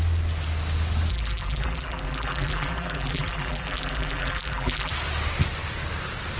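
Rain and wind on a helmet-mounted camera's microphone: a steady hiss over a low rumble, with a few light knocks.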